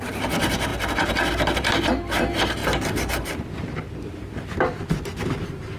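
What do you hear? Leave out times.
A toothbrush scrubbing the metal levers and springs of a Grundig record-changer mechanism during degreasing, a fast, irregular scratchy rubbing.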